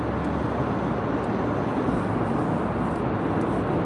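Steady road and engine noise of a moving car, heard from inside the cabin while driving through a road tunnel, with a low rumble and no sudden events.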